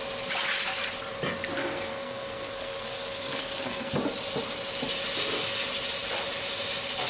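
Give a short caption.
Liquid being poured into a large aluminium cooking pot, trickling and splashing with a few short splashes, over a steady hiss and a faint continuous hum.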